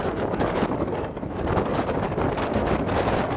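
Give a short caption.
Wind buffeting the microphone over the running of LNER A4 three-cylinder steam locomotive 60009 'Union of South Africa' at speed; the loudness rises and falls unevenly throughout.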